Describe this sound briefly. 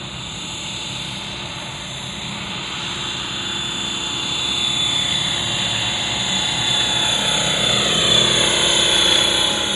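Radio-controlled MD500 scale model helicopter in flight, its engine and rotors running with a steady high whine.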